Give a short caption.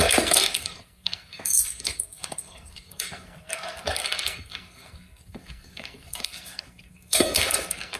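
Dog working dry kibble out of a puzzle feeder bowl: irregular bursts of kibble rattling and the bowl clattering as it noses and paws at it.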